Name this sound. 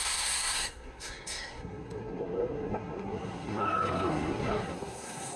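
tram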